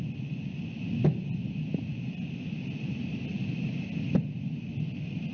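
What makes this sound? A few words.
fireworks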